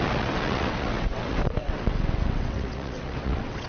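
Water churning and splashing as a dense shoal of tilapia and pangas thrashes at the pond surface, with wind rumbling on the microphone. The noise is loud and steady, easing a little near the end.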